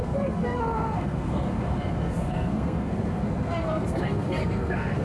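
Steady low rumble of an airliner cabin, with a baby's high cry rising and falling over it at intervals.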